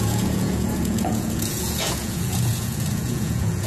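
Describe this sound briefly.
Chunks of green papaya dropped into a stainless pot of chicken broth, splashing and knocking a few times as the pieces go in, over a steady low hum.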